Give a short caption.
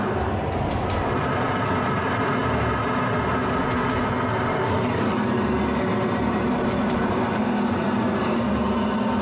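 Steady drone of aircraft engines heard from inside an aircraft in flight.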